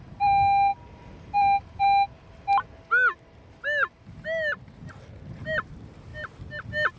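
Minelab CTX 3030 metal detector giving its target tone over a strong buried signal as the coil is swept: about five short beeps of the same pitch, then three beeps that rise and fall in pitch, then a quick run of short pips. The detectorist takes the signal for a large target, perhaps a hoard.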